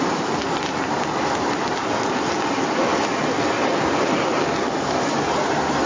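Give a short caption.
Steady hiss of a handheld butane torch flaming skewers on a hot griddle, mixed with the sizzle of the griddle, as one continuous, unbroken noise.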